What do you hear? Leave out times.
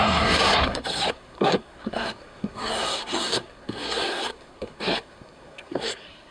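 Sandpaper rubbed by hand along the edge of a melamine-faced plywood part: a series of rasping strokes of uneven length.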